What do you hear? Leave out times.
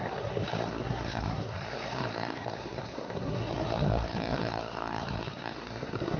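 Helicopter running close by, its rotor and turbine noise loud and continuous. The rotor wash is whipping up the snow.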